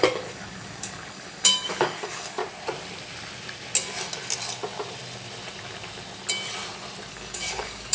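A spatula stirring chicken pieces in masala in an aluminium kadai: irregular scrapes and knocks against the pan, a few of which make the metal ring briefly, over a light sizzle from the hot pan.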